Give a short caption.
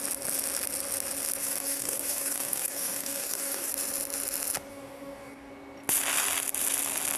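Stick welding arc from a 1/8-inch 7018 electrode at 100 amps on carbon steel pipe, a steady crackle as a cap pass is laid.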